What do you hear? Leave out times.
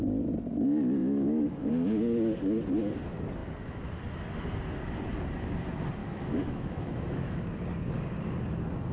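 Off-road dirt bike engine being ridden on a trail.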